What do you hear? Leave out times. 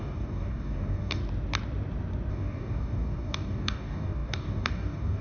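Buttons of a small handheld remote control clicking as they are pressed: about a dozen sharp clicks, several in quick pairs, over a low steady hum.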